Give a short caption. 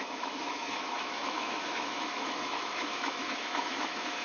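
Running sound of a KiHa 185 series diesel railcar from the cab, played back sped up: a steady rushing hiss with no deep rumble.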